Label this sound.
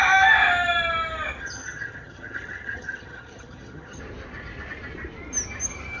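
rooster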